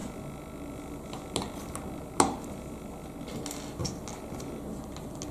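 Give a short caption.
LEGO bricks and plates clicking as they are pressed together and handled on a wooden table: scattered sharp plastic clicks.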